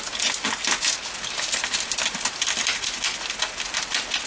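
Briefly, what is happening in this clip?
European ground squirrel tearing and gnawing at adhesive tape stuck along a wall corner: quick runs of small scratchy clicks and crackles in bursts, with quieter pauses between.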